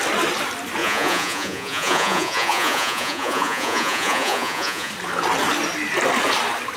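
Feet wading through knee-deep floodwater, splashing and sloshing with each stride, about one step a second.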